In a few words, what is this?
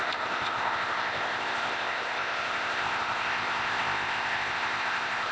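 motorcycle engine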